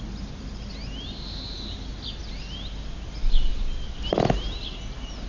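Birds chirping faintly in the background, with a low bump and then a single sharp knock of wooden sticks being handled a little past the middle. At the very end, a small hammer begins tapping a thin wooden post in quick even strokes.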